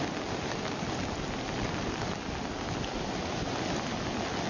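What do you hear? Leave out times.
Heavy rain pouring steadily.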